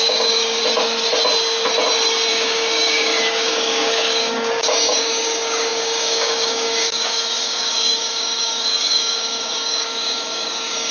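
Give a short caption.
Combination woodworking machine running with a steady motor hum while pine boards are fed across it and cut, a dense rasping wood-cutting noise over the hum.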